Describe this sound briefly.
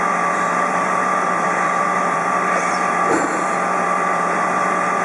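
CNC machine running while it machines brass screws: a steady machine hum with several held tones, broken now and then by short sliding changes in pitch and a brief knock.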